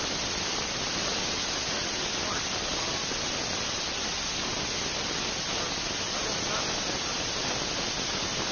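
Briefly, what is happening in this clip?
Sandblasting nozzle blasting abrasive against the rusted steel keel and hull of an antique launch to take it down to bare steel: a loud, steady hiss that runs without a break.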